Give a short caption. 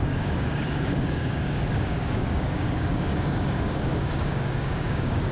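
Steady road and wind noise from a motorcycle being ridden, with a low, even drone underneath and no change in pace.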